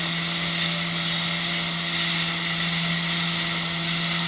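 Motorboat engine running steadily at towing speed, a constant low hum, with an even hiss of water and wind over it.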